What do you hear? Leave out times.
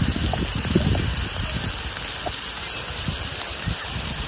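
Raw beef burger patties sizzling on a hot, oiled stainless-steel flat-top griddle as they are laid down one after another with metal tongs. Irregular low rumbles of wind on the microphone run underneath.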